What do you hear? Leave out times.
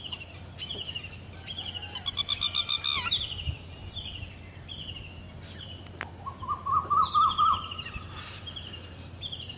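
Birds calling.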